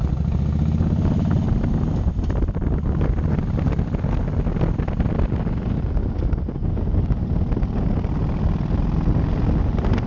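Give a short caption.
Motorcycle engine running at road speed, with wind rushing over the helmet-mounted camera's microphone.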